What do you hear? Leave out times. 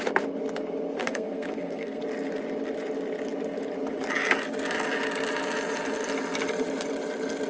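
Water spraying from an open pipe fitting under mains pressure, a steady hiss.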